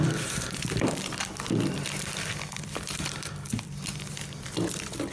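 Clear plastic coin bags crinkling and rustling as hands sort and lay out bagged silver and copper coins, with scattered sharper crackles and clicks. The loudest comes right at the start.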